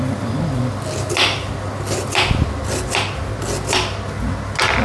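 Kitchen knife slicing fresh ginger on a wooden chopping board: five sharp cuts, each ending in a knock on the board, a little under a second apart.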